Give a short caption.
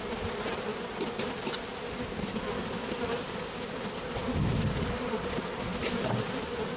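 Honey bees buzzing steadily in large numbers around freshly cut-out comb, a colony disturbed during removal. Scattered sharp knocks and clicks from comb and tools being handled break through the buzz a handful of times.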